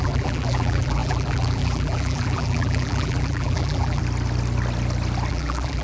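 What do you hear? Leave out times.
Water rushing and splashing steadily along the hull of a moving kayak, over a constant low hum.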